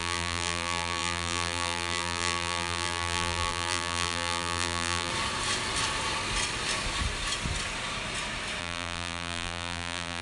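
Drum coffee roaster running: a steady whir from the turning drum and blower, with a regular light clicking over it. Two louder knocks come about seven seconds in, and the clicking fades a little after them.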